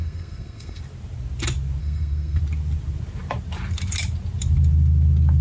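Soft-jawed pliers working a metal bracket hook and nut on a banjo rim, giving a few scattered small metallic clicks. A low steady hum underneath grows louder about four and a half seconds in.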